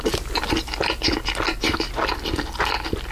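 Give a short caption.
Close-miked eating: continuous biting, chewing and crunching of thin-crust pizza, many small crisp crunches in an irregular stream.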